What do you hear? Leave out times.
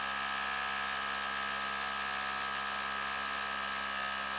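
SDS rotary hammer drilling a full-carbide-head masonry bit into reinforced concrete, lined up on half-inch rebar.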